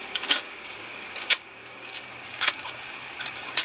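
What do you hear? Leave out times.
Close-up eating sounds: a man chewing a handful of shrimp, noodles and rice.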